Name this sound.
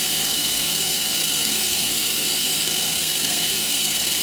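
hiss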